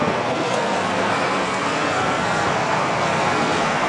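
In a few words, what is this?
engine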